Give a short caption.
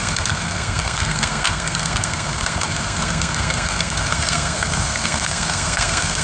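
A very cold liquid boiling off in a glass dish, starting suddenly with a steady hiss and sizzle.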